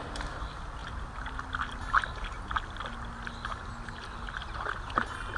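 River water trickling and lapping at the bank, with small irregular splashes as hands hold a chub in the water to release it; the sharpest splashes come about two and five seconds in.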